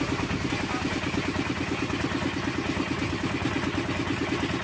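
Machinery running steadily with a rapid, even throb.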